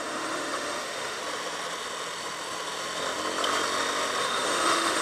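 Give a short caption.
Hartford VR150's 150cc single-cylinder air-cooled engine pulling up through the gears, its pitch rising in several runs.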